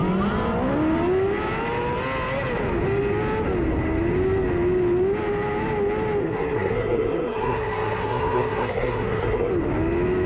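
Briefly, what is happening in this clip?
Non-wing micro sprint car's motorcycle-derived engine at racing speed, heard onboard.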